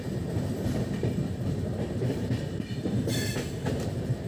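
Express train coach running along the track, heard at its open door: a steady low rumble of wheels on rail with irregular clatter. A brief high-pitched wheel squeal cuts in about three and a half seconds in.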